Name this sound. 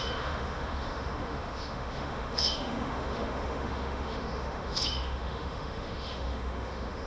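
truck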